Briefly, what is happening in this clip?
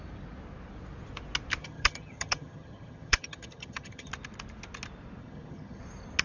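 Typing on a computer keyboard: a short run of irregular key clicks over a low steady hum, breaking off.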